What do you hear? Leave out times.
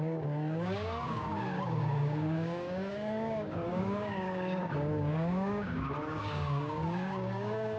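Drift car's engine revving up and down again and again through a series of slides, with tyres skidding and squealing.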